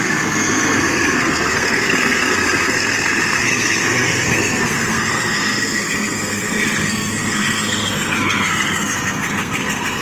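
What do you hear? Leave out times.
Caterpillar 12F motor grader's diesel engine running steadily as the grader works.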